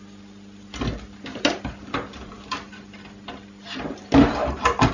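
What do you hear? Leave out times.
Knocks and clicks of a Commodore C64C mainboard and tools being handled on a work mat as the board is turned over.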